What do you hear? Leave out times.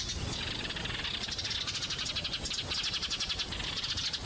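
A flock of Eurasian tree sparrows chirping continuously, many birds calling at once in rapid, overlapping chirps, over a low background rumble.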